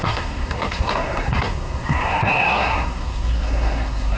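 Light clicks and taps of small carburetor parts being handled as a choke piece is test-fitted onto a new generator carburetor, four or five in the first second and a half, followed by a soft breath about two seconds in.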